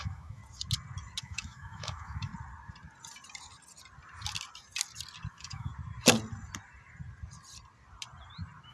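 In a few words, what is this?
bow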